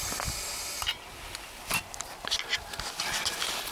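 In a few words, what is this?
propane hiss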